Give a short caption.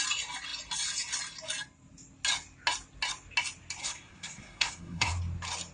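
Metal spoon stirring granulated sugar into vinegar and water in a nonstick pan, scraping over the undissolved sugar crystals on the pan bottom in quick repeated strokes.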